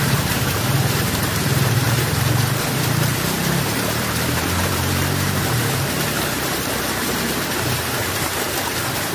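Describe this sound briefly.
Steady rushing noise of running water, even throughout.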